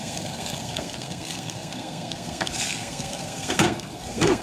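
Migas (tortilla and egg) sizzling in a frying pan: a steady crackle with a few small pops, and two louder brief noises near the end.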